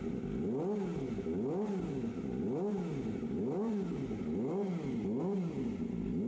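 Kawasaki ZX25R inline-four engine revved repeatedly through an aftermarket slip-on exhaust, the revs rising and falling about once a second, seven times.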